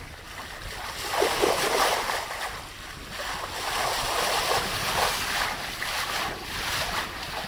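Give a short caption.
Water swishing and splashing along the bow and hull of a large sailing yacht moving through a calm sea.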